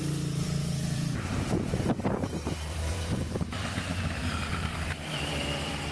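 Motorcycles riding through a bend with engines running. About one and a half seconds in there is a rougher, louder stretch lasting a couple of seconds as one bike passes close by.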